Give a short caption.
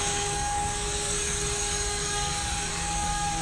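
Blade 180 CFX electric RC helicopter with Lynx main and tail blades in flight: its motor and rotors give a steady high whine that dips slightly in pitch now and then as it is flown around.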